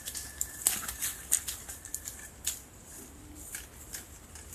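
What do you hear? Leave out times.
Dry twigs and fallen leaves crackling and rustling in undergrowth as goats move and browse through the bushes, in scattered irregular snaps.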